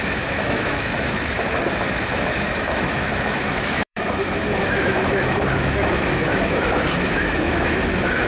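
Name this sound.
background noise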